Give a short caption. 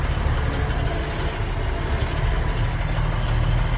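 1979 Kenworth W900A's Cummins 350 Big Cam inline-six diesel running steadily, heard from inside the cab as the truck is driven slowly in low gear.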